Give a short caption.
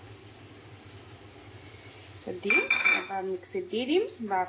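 A spoon stirring and clinking in a stainless steel bowl, mixing dry ground spices, with kitchen clatter.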